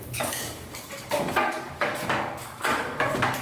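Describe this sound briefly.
Aluminium LED profile being pushed and knocked into a recessed ceiling channel by hand: irregular metallic knocks and clinks, some with a brief ring.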